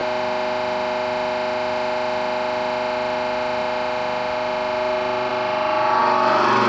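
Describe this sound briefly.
Hydraulic press running as its ram descends and squashes a Play-Doh figure.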